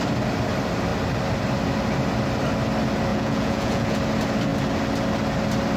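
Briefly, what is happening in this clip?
Diesel engine of a Volvo EC210 crawler excavator running steadily under load as it climbs onto the tilted deck of a low-bed truck.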